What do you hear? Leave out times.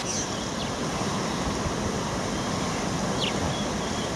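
Steady hissing outdoor bush ambience with short, faint high chirps now and then.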